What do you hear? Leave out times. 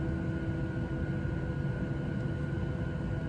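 Steady cabin drone inside a Boeing 737-800 standing still on the ground with its CFM56-7B engines idling: an even low rumble carrying several constant humming tones.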